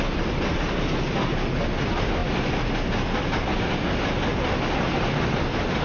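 A train running past, a loud steady rumble with the clatter of wheels on rails.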